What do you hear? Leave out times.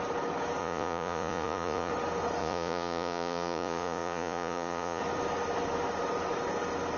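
Lathe turning a roller shaft, the tool taking a cut of about 1 to 1.5 mm per pass: a steady mechanical running noise with a steady whine.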